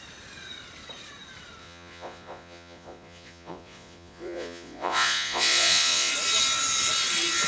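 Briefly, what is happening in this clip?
Construction-site work.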